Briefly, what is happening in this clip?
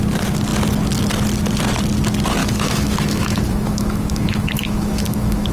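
Close-miked mouth sounds of biting and chewing.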